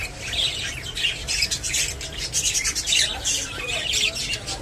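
Budgerigar chatter: a continuous run of quick, scratchy chirps and warbles.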